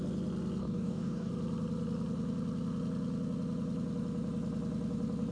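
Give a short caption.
Ford Mustang GT's 5.0 V8 idling steadily through Borla S-Type mufflers with the resonator deleted, a deep, even exhaust burble just after start-up.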